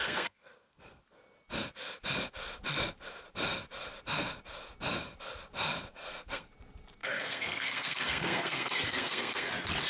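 Rapid panting, short breaths at about three a second, after a brief near-silent gap; near the end it gives way to a stretch of steady rushing noise.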